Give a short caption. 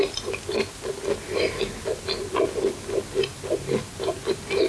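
Close-miked, closed-mouth chewing of a last mouthful of McDonald's pie.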